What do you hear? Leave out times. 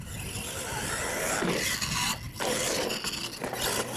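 Radio-controlled monster truck driving on a dirt track: its motor whines, rising and falling in pitch with the throttle, over the scrape of its tyres on the dirt.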